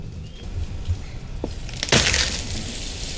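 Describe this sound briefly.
Elephants feeding in dry bush.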